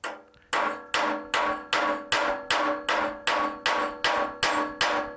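Hammer peening a steel rivet cold on a railroad-track anvil: about fourteen steady blows, some two and a half a second, each ringing metallically. The rivet is being headed without heat or a rivet set.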